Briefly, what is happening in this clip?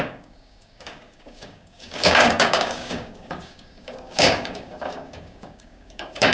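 Foosball table in play: irregular hard knocks and clacks of plastic players striking the ball and rods banging against the table.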